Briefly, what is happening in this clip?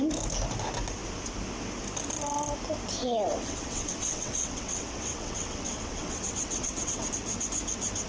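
A child makes brief wordless vocal sounds.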